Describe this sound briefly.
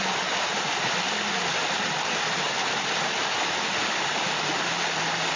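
Steady rush of a waterfall pouring into a river pool.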